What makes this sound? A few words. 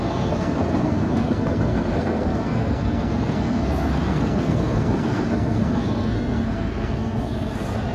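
freight train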